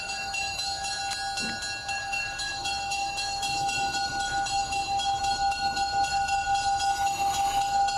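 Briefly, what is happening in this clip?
Locomotives at close range, with a steady sound of several tones held together and unbroken.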